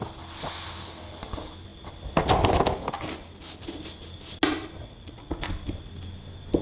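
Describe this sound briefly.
Small taps and scrapes of a plastic spoon spreading coloured sand on sticker paper.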